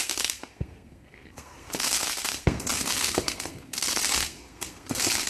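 Aerial fireworks firing: four loud hissing whooshes, each half a second to a second long, with sharp cracks between them.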